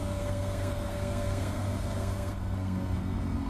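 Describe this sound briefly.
Caterham Seven race car's engine pulling hard at full throttle down a straight, its note climbing slowly in pitch, heard from the open cockpit with wind and road rush.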